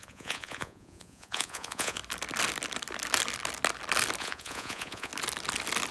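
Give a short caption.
Miniature schnauzer puppy chewing a plastic baby-wipes package: the plastic crinkles and crackles in spells, with a couple of short pauses.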